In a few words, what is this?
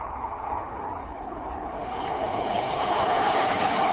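jet engine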